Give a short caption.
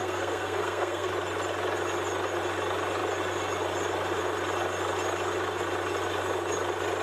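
Borewell drilling rig running steadily in a dense mechanical din.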